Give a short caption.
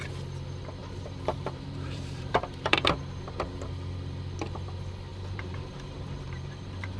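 Scattered clicks and clunks of hands working parts loose in a diesel pickup's engine bay.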